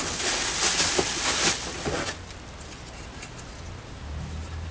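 Plastic packaging and bubble wrap rustling and crinkling as hands dig into the box, for about two seconds, then a few faint clicks as parts are handled.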